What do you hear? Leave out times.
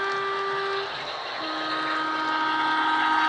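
Sound decoder and speaker of a Bachmann Class 46 model diesel locomotive playing a Class 46 sound file.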